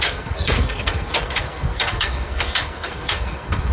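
A small motorcycle camping trailer being pulled by hand across concrete: footsteps and frequent sharp clicks and rattles, about three a second and irregular, over a low rumble.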